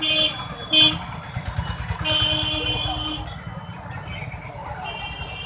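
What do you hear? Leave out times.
Roadside traffic.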